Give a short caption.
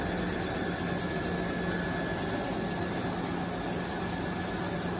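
Paper straw bending machine running continuously: a steady mechanical hum with a low drone and a thin high whine held throughout.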